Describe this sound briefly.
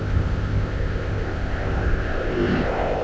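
City street traffic.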